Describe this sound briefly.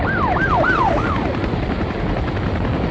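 Heavy wind rush and buffeting on the microphone together with the running noise of a moving train, heard from a head stuck out of the carriage window.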